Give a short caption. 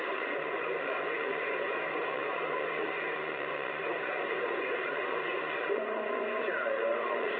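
CB radio receiving on AM with a strong signal on the meter, its speaker giving a loud, steady hiss of static and garbled noise.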